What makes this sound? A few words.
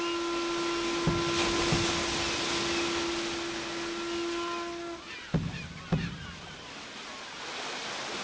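ocean waves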